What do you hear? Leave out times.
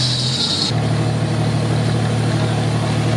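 Off-road trucks' engines running at low revs while crawling over rock, a steady engine hum.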